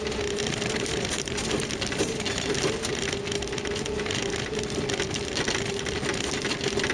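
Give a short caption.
Land Rover Series III running in a low gear over a rough stony track.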